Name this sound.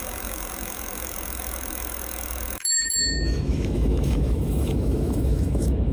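bicycle bell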